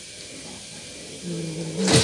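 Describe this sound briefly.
Domestic cats in a standoff.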